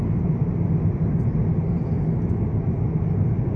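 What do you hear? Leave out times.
Steady low rumble of air and engine noise inside an Airbus A350-900's passenger cabin, unchanging throughout.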